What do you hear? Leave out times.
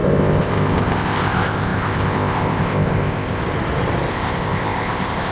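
A motorcycle riding through city traffic: its engine running under steady road noise.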